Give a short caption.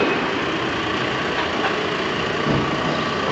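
City street ambience: steady traffic noise.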